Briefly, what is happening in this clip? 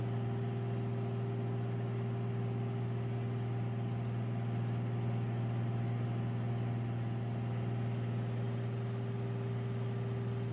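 Diesel engine of an RM Johnson E-Z car crusher held at high revs while it drives the hydraulics to shut the lid, running steadily.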